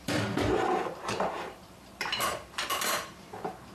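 A china plate set down with a clatter in a stainless-steel sink, followed by scattered clinks and taps as a glass jar is opened and its lid put down on the counter.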